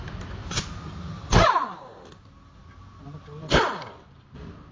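Pneumatic impact wrench on the crankshaft pulley bolt of a BMW N20 four-cylinder engine, fired in short bursts: a brief blip about a second in, then two hard bursts, each spinning down with a falling whine as the trigger is released.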